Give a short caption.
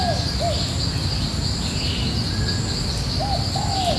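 Forest ambience: a steady, high, pulsing insect trill throughout.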